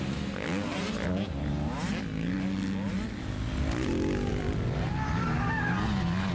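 A person's voice imitating a dirt bike engine: a continuous buzzy drone that rises and falls in pitch like revving.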